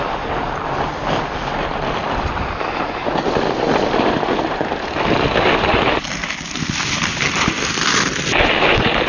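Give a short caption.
Wind rushing over the microphone and a fat bike's tyres rolling over snow and lake ice. The noise changes abruptly several times.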